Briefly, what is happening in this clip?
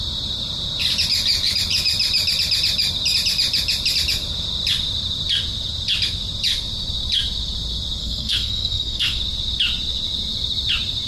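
Steady, high-pitched insect drone.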